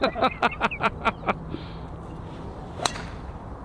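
A driver striking a golf ball off the tee: one sharp crack about three seconds in. Before it, a short burst of laughter.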